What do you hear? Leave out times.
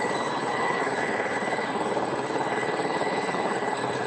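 Aerospatiale Alouette II SA318C helicopter in flight, heard on board: its Turbomeca Astazou turboshaft runs with a steady high-pitched whine over the constant rush of rotor and airflow noise.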